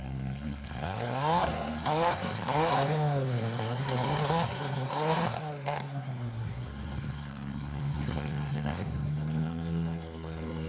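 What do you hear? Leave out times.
Several demolition-derby minivan engines revving hard, their pitch rising and falling again and again, with repeated crashes of sheet metal as the vans ram one another.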